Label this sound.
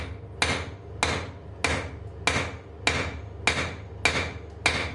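hammer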